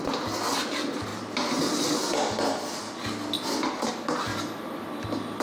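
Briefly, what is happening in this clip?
Irregular clinks and knocks of a pan and metal kitchen utensils on the stove.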